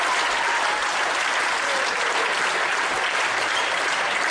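Audience applauding, a steady dense clapping at an even level.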